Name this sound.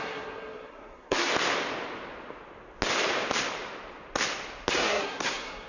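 firework cake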